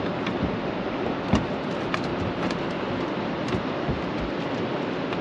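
Steady rushing noise of water and wind, with a few light clicks and a knock about one and a half seconds in.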